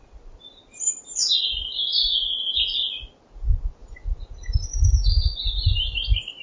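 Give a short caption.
High chirping and twittering calls, bird-like, in short rapid phrases that often sweep downward.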